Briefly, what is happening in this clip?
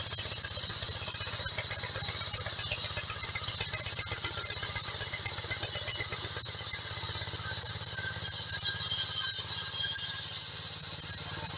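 Portable horizontal band sawmill running and cutting through a log: a steady high-pitched hiss and whine from the band blade over a low hum from the drive.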